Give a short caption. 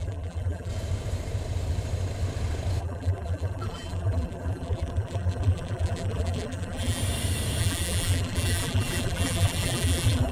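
D12E diesel locomotive hauling a freight train, its engine and rumble growing louder as it approaches and passes.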